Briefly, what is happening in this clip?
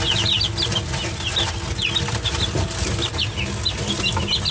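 Brood of baby chicks and quail chicks peeping: many short, high peeps over a steady low hum.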